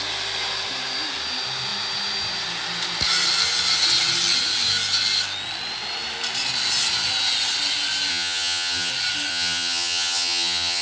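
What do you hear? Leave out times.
Angle grinder grinding down weld beads on galvanized hollow steel tubing, a steady rasping grind with a high motor whine that sags under load and climbs back.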